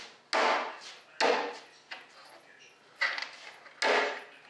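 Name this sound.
hand tool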